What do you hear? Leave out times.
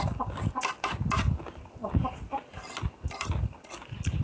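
Close-up chewing of a mouthful of food, wet smacking with irregular crunchy bites.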